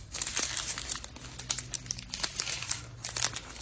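Small clear plastic bags of diamond painting drills crinkling as they are handled and turned over, with dense irregular crackles.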